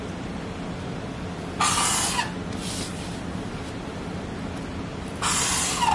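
Felt-tip marker drawn along the edge of a ruler across a board, short scratchy strokes: a strong one about two seconds in, a fainter one a second later, and another near the end, over a faint steady hum.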